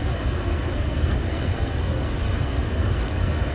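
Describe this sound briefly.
Steady low rumble with faint scattered clicks of a knife slicing tomatoes against a plate.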